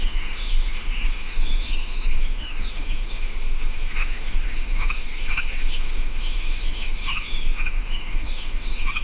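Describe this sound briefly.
A dense chorus of frogs, many short calls overlapping continuously.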